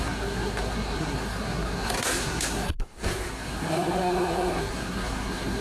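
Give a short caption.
Steel grate rods clinking and ringing against each other and the metal jig as they are handled and set, a few separate metallic clicks over a steady machine hum.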